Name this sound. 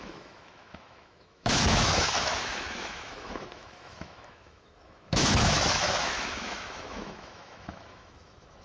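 barrel explosion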